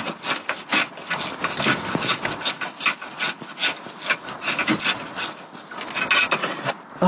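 Hand wrench working a nut off an exhaust manifold stud: quick, irregular metallic clicking and scraping, several clicks a second.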